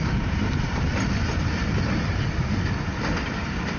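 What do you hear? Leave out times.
ET22 and ET42 electric locomotives coupled together rolling along the track during shunting: a low rumble with occasional wheel clicks over rail joints, fading steadily as they move away.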